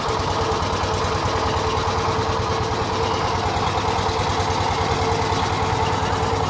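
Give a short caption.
Wooden river boat's engine running steadily under way, a fast, even chugging with a steady hum over it.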